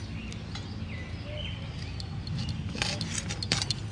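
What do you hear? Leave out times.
Chicken gizzards being cut against a curved boti blade over a steel plate. It is mostly quiet handling.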